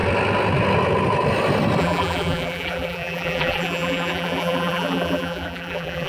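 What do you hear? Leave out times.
JCB backhoe loader's diesel engine running close by.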